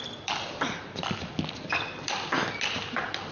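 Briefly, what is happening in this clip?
Table tennis ball clicking sharply off bats and table in a quick, uneven rally.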